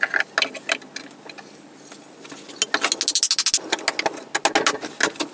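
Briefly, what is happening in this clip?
Oak frame parts knocking and clicking against each other and the workbench as a table frame is dry-fitted by hand.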